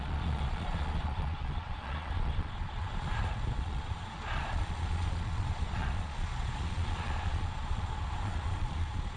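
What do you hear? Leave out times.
Steady wind rush on a bicycle-mounted camera's microphone, with tyre and road noise, from riding at about 40 km/h in a road-bike group.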